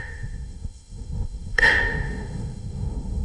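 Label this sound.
ping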